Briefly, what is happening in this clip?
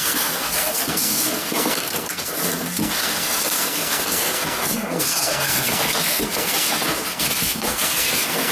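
Cardboard box and polystyrene foam packing rubbing, scraping and creaking as a boxed tower server is worked out of its carton, with many small crackles and knocks.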